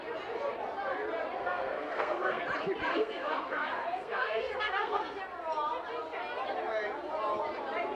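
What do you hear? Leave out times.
Several people talking over one another at a dinner table, with the chatter of a busy restaurant dining room behind, a steady murmur of overlapping voices.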